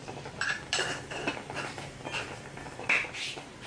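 A small spice jar being handled over a cooking pot: a few light clicks and knocks, the sharpest just after three seconds in.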